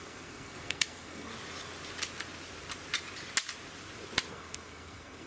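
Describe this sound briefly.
Sharp metallic clicks and clacks from working the under-lever of a Hatsan Torpedo 150 Sniper gas-piston air rifle and handling its loading breech, about a dozen in all.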